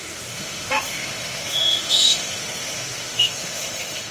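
Steady city road traffic noise, with short high-pitched horn toots about one and a half seconds in.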